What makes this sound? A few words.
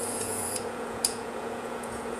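spatula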